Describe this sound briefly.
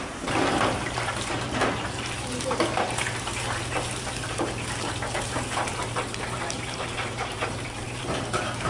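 Chicken karaage deep-frying in a commercial fryer, the oil sizzling steadily.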